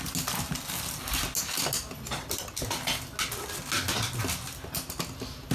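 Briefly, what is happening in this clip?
Toy poodles' claws clicking and skittering on a hard floor as they run about, irregular quick taps.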